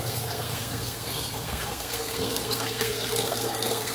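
Steady rushing noise, like water running, over a low steady hum, with a faint thin tone entering about halfway through.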